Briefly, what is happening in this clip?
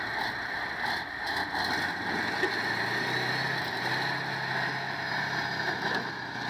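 Heavy diesel army truck engines running hard under load as one truck tows another out of mud.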